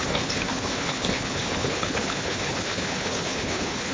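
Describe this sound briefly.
Chirote pastries deep-frying in oil on low heat: a soft, steady sizzle with scattered small crackles.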